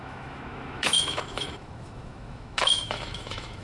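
Disc golf basket chains jingling as two putted discs strike them, about two seconds apart: a sharp metallic rattle about a second in and another near three seconds, each ringing briefly. These are putts caught in the chains.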